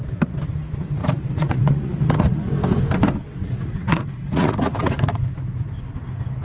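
Irregular knocks, clicks and clatter of hand work inside a stripped-out car cabin, with a busier run of knocks about halfway through, over a steady low hum.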